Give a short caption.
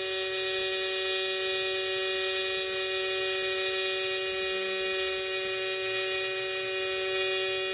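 AC TIG welding arc from an Everlast 210EXT on aluminum, set to the triangle waveform with the AC frequency turned up to 200 Hz, giving a steady high-pitched buzz like a bumblebee that holds unbroken as the bead is run.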